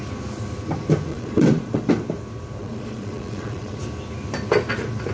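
A handful of short knocks and clinks of small ceramic bowls and a spoon being handled on a kitchen counter, the loudest knock about one and a half seconds in.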